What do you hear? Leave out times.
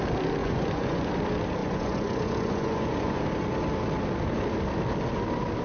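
A 270 cc four-stroke kart engine running at speed under way, its note held fairly steady and wavering only slightly up and down over a rush of air noise.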